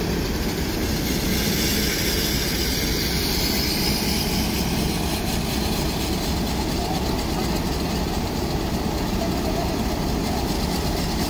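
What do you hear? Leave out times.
Tractor-driven thresher running steadily as crop stalks are fed in: a continuous mechanical drone from the threshing drum and drive, over the Fiat tractor's engine working to power it through the drive shaft.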